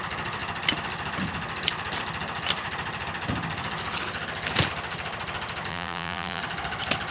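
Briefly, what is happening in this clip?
Axe chopping the branches of a felled tree into firewood.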